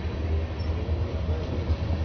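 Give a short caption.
Ethanol tank-car train rolling past at speed: a steady heavy rumble of steel wheels on rail with a rhythmic clickety-clack.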